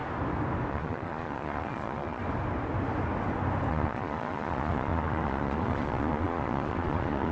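Steady street traffic noise: a low, even rumble of passing road vehicles.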